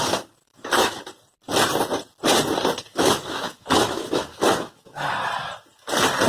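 A wooden subfloor sheet being pried up off floor joists, nailed down: a run of short cracks, creaks and scrapes as the nails pull out of the wood, with a longer scrape near the end.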